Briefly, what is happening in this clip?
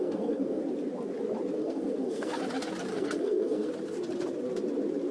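Many domestic pigeons cooing together in a loft, a steady dense chorus of overlapping low coos, with scattered short clicks and taps.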